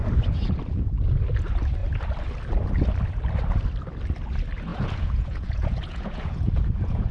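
Wind buffeting the microphone over small splashes and drips of water as a fishing net is pulled in by hand over the side of a small boat.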